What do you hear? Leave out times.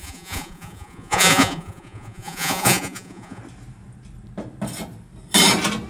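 Metal clanks and clatters from handling a small sheet-metal stove and its aluminium pots: about six sharp knocks.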